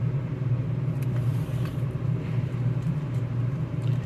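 Steady low background hum, with a few faint light ticks and rustles of plastic sleeves and paper being handled.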